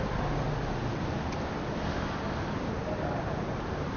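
Steady low outdoor background rumble with no distinct events, while a faint held tone dies away right at the start.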